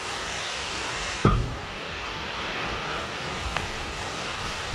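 Steady background hiss, with a single knock about one and a half seconds in as a plastic bottle of bar oil is set down on a wooden workbench, and a light click a couple of seconds later.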